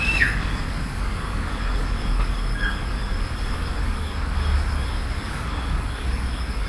In front of the Station, Small village, Birds, Traffic Sound, Trains traveling through
Sony PCM D50+ Soundman OKM II
Wujie Township, 復興中路38-48號, 25 July